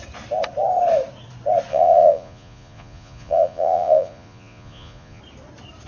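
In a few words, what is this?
dove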